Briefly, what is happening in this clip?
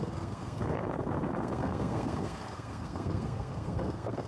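Motorcycle engine running steadily while riding over a sandy field, with wind buffeting the microphone in gusts.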